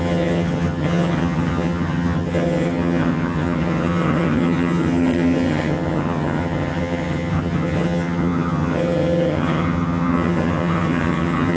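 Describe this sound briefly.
Four-stroke 250cc motocross bike running hard on a dirt track, its engine revs rising and falling as it accelerates and shifts.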